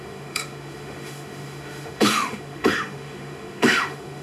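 A woman coughs three times, short sharp coughs about a second apart, the first and last the loudest.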